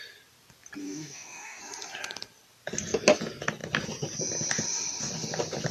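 Fingers rummaging in a small cardboard box: rustling and scraping with many small clicks and taps, starting about two and a half seconds in.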